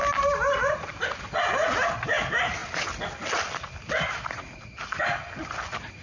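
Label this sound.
dog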